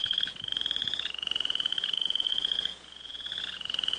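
A frog trilling: a fast, pulsing, high-pitched trill in several long phrases with short breaks between them.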